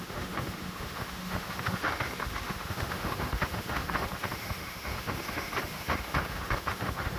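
Pontoon boat running at full throttle, its Mercury 90 hp four-stroke outboard at about 6,000 RPM giving a steady low hum under heavy wind buffeting and crackle on the microphone, with rushing water from the hull and wake.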